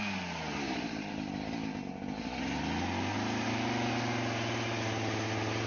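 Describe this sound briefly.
Stihl HS 45 hedge trimmer's two-stroke engine running at high revs while its blades cut through holly. The revs drop and climb back several times as the throttle is eased and squeezed again.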